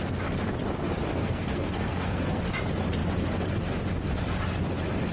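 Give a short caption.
Heavy earthmoving machinery running steadily: a wheel loader's diesel engine and a belt feeder working, with a constant low hum and wind buffeting the microphone.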